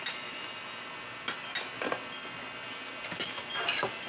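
Spoons and forks clinking lightly against plates a handful of times, short scattered clicks with quiet between.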